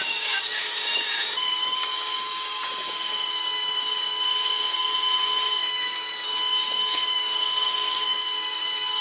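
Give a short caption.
Rotary tool with a small cutting disc cutting lines into a copper fitting.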